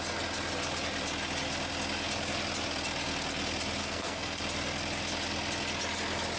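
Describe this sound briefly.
Mahindra Yuvo 575 tractor's four-cylinder diesel engine running steadily while coupled through its PTO shaft to a straw baler, with faint rapid ticking from the machinery.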